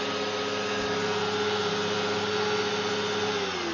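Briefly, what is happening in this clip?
Eureka Victory upright vacuum cleaner running steadily, its motor sounding okay.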